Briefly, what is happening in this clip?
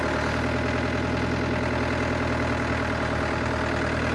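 An engine running steadily at a constant speed, an even low drone with no revving.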